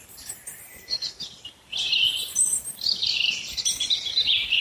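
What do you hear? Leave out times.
Woodland birds singing, several songbirds overlapping in a busy chorus of short chirps and trills, with a few faint lower calls now and then.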